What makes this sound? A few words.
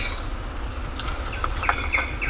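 bird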